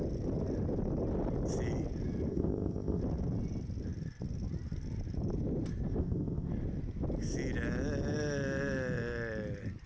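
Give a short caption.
Wind buffeting the phone's microphone as a bicycle rolls along a path, a loud steady rush with a few light clicks and knocks.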